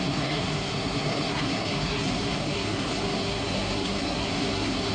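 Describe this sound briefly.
Steady mechanical hum of a running home-made egg incubator built into a refrigerator cabinet, its circulation fan and motors running, with several steady tones.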